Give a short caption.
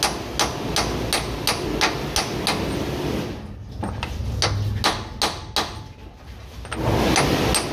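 Hammer blows on a steel socket used as a drift, tapping a new core plug into a Toyota 2H/12HT diesel engine block.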